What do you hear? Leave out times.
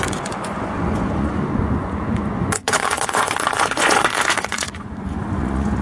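A car's tyre rolling slowly over small objects on asphalt and crushing them, with several bursts of crackling crunches over the steady hum of the car's engine.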